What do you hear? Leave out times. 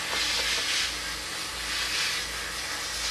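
Small electric motor of a bench drill bit sharpener running steadily, with a few light clicks and scrapes of a drill bit being set in its collet chuck.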